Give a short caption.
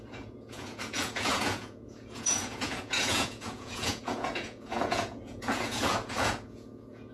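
Plates and cutlery being handled.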